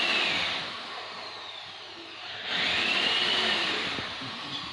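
Handheld electric power tool run in two short bursts on a wooden stair tread, its motor whine rising as it spins up and sagging as it winds down each time.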